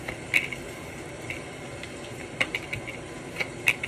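Tarot cards being handled: a handful of short, sharp light clicks and snaps, a few close together near the end, over a steady faint background hiss.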